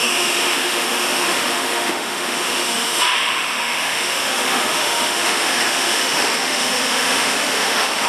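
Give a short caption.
Vacuum forming production line running: a loud, steady machine noise from the forming machine and its electric-motor hydraulic pump units, with faint steady hum tones.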